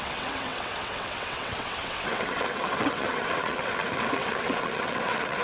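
Water gushing from an irrigation pipe outlet and splashing onto flooded ground, getting louder about two seconds in after a quieter, steady hiss.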